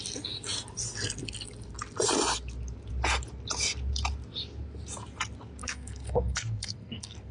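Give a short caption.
Close-miked chewing and biting as people eat home-stewed beef ribs off the bone, many short, irregular mouth clicks and smacks.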